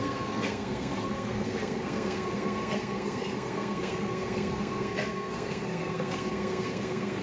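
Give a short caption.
Live fish flapping and water splashing in a canoe as cage traps are shaken out, heard as many scattered short clicks and slaps over a steady, unchanging hum.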